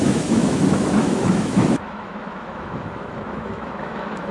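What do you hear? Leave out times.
LMS Princess Royal class four-cylinder 4-6-2 steam locomotive 6201 'Princess Elizabeth' pulling a train, its exhaust beats quickening over hissing steam until they blur together as it passes.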